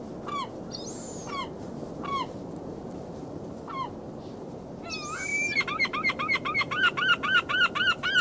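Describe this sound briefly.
Gulls calling: scattered single squawks and short calls.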